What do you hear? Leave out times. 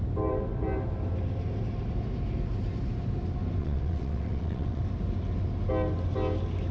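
A train rumbling past steadily.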